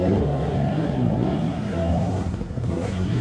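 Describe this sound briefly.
Two-stroke enduro dirt bike engine revving up and easing off again and again as the throttle is worked over rough trail, with a few clattering knocks from the bike.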